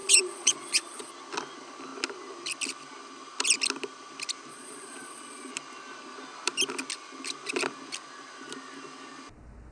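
Soldering iron on a tiny flight-controller pad: rosin flux crackling and spitting in irregular clusters of short, sharp, squeaky pops as the joint heats. A faint steady high tone sits underneath.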